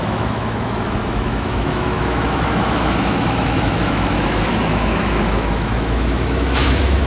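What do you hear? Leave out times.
Road traffic passing: cars and a van going by.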